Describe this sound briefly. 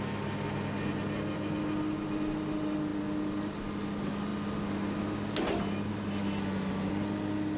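Komatsu PC300 hydraulic excavator's diesel engine running hard with the hydraulics working, its note dipping several times as the boom and bucket take load while the machine, bottomed out on a soft earthen dam, is worked to get free.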